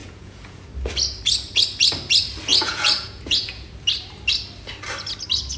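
Great tit chirping as it is hand-fed with tweezers: a quick run of short, high chirps, about two a second, starting about half a second in.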